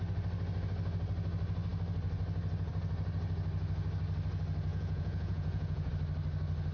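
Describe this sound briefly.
Honda Rebel 500's 471 cc liquid-cooled parallel-twin engine idling steadily, with an even, fast low pulse and no revving.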